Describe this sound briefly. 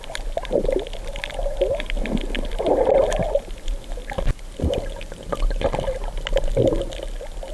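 Muffled underwater water noise: swishing and gurgling as the diver moves through the water.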